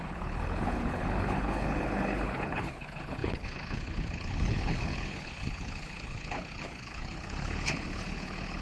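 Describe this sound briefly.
JCB backhoe loader's diesel engine working, its pitch and loudness shifting with load as the front bucket pushes and levels soil. A few sharp knocks come through.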